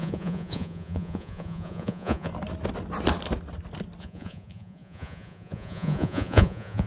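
Cardboard box being handled and scraped: irregular rustles, taps and knocks on cardboard, with one sharp knock near the end.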